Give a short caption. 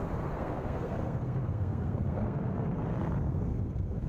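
Heavy wind buffeting the microphone on a moving motorcycle, with the motorcycle's engine running underneath.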